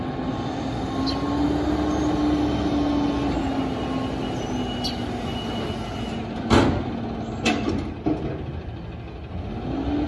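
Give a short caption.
Peterbilt front-loader garbage truck with a Heil body lifting a dumpster on its hydraulic arms: the engine revs up and down with a rising and falling whine from the hydraulics.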